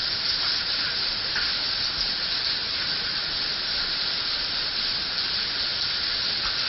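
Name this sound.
hiss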